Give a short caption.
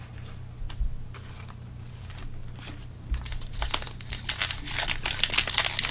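Trading-card pack wrapper crinkling and tearing as it is opened, with the rustle and slide of a stack of cards handled in nitrile-gloved hands.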